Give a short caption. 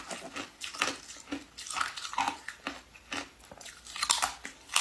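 Ice being crunched and chewed between the teeth close to the microphone.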